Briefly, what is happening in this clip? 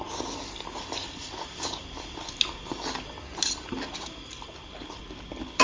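Metal spoons and forks clinking and scraping against ceramic bowls as food is scooped, in scattered ringing taps.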